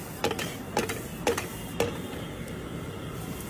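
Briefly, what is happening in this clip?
Sliced onion, tomato and green chilli sizzling in a hot pan while a metal spatula stirs and tosses them, clanking against the pan.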